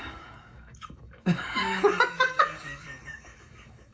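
A person laughing: a short run of chuckles about one and a half seconds in, a reaction to a disappointing bite of mac and cheese.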